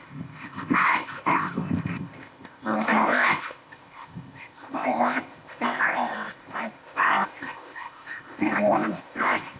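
Jack Russell terrier growling and barking in play while mauling a large ball: a dozen or so separate bursts, the loudest two about a second and a half and about three and a half seconds in.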